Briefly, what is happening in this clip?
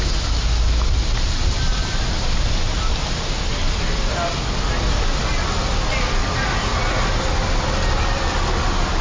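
Street ambience.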